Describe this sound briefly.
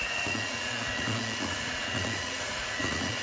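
Flama 300 W electric hand mixer running steadily, its beaters whisking flour into cake batter in a plastic bowl: a steady high motor whine over an uneven low churning rumble.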